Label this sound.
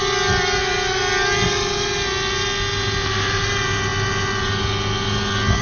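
drone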